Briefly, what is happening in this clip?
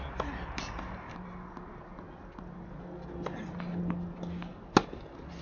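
Tennis balls struck by rackets and bouncing on a hard court during doubles rallies.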